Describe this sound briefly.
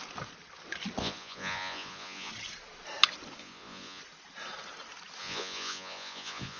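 Sea water lapping and sloshing against shoreline rocks.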